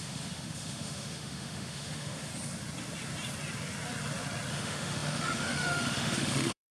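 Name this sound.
vehicle engine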